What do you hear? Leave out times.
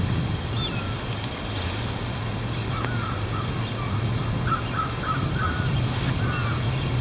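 Birds calling in several bursts of quickly repeated short notes, over a steady low hum.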